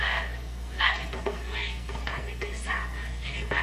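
A woman whispering, over a steady low hum.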